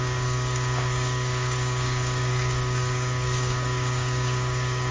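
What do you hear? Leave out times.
An electric motor running with a steady hum, a strong low drone and several fixed higher tones held unchanged throughout, over a faint wash of water.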